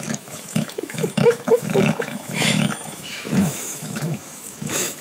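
English bulldog licking a person's neck and ear: soft, irregular wet licking sounds.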